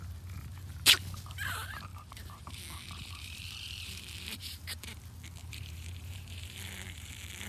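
Small dog rolling on its back in lawn grass, the grass rustling under it, with a sharp click about a second in.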